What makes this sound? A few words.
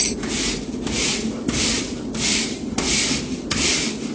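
broom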